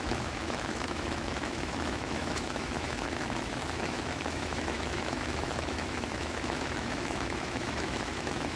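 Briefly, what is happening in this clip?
Heavy rain pouring steadily: a dense, even hiss of drops hitting wet pavement and grass.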